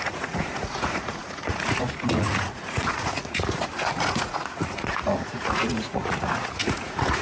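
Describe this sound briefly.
Footsteps on a rocky trail with trekking-pole tips clicking irregularly on stone. Faint, indistinct voices come in now and then.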